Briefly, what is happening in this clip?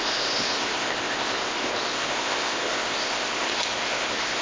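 Mountain stream rushing over rocks, a steady hiss of water, with scattered low thumps.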